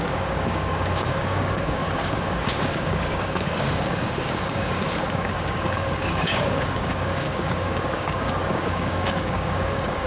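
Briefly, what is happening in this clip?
Keiyo Rinkai Railway KD60 diesel locomotive running steadily at low revs with a constant hum. Several short metallic clanks are heard during coupling to the 205 series train.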